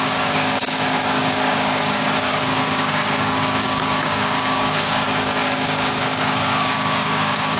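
A steady low hum with a few short clicks: one just after the start, a quick cluster a little under a second in, and two more around four seconds.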